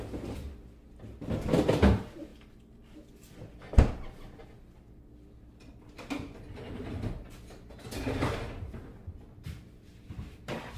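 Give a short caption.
A wooden spoon stirring broth in a stainless-steel stockpot, working butter into the liquid.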